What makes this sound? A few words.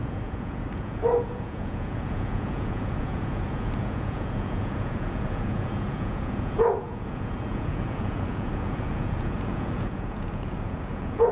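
dog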